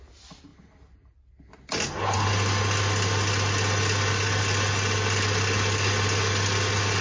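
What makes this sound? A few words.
lathe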